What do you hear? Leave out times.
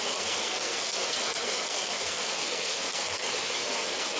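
Steady rain falling on clay-tile roofs and trees, with close raindrops ticking now and then.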